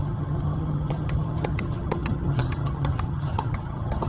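Rain: irregular sharp ticks of drops landing close by, several a second, over a steady low rumble.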